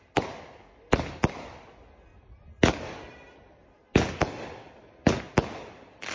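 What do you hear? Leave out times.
A 49-shot aerial fireworks cake firing shot after shot.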